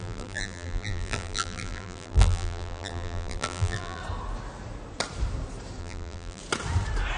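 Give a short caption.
A badminton rally.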